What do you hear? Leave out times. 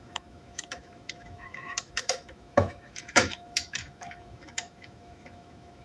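Scattered small clicks and taps of plastic toy train parts being handled and pressed together: the wheeled chassis and body of a toy brake van. A faint steady hum runs beneath.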